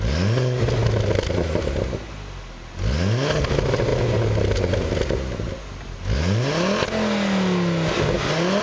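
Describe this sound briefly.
Ford Focus ST's turbocharged 2.5-litre five-cylinder engine breathing through a Milltek Sport turbo-back de-cat exhaust, free-revved repeatedly while parked: about nine sharp blips, each pitch rising quickly and falling back to idle.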